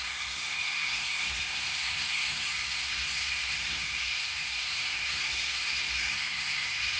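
Electric toothbrush switched on a moment in, then buzzing steadily, its back held against tomato flowers to shake the pollen loose.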